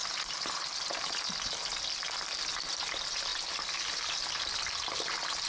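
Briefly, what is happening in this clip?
Chicken skins frying in hot oil in a cast iron skillet.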